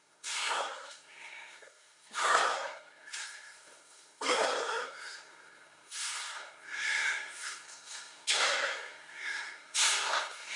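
A man breathing hard under exertion during a kettlebell set: sharp, noisy breaths about every one to two seconds, each a short rush of air.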